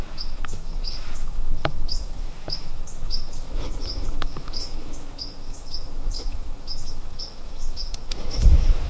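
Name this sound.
insect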